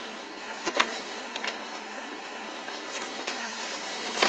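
Steady hiss of a noisy microphone's background, with a few faint single clicks about a second in and near the end.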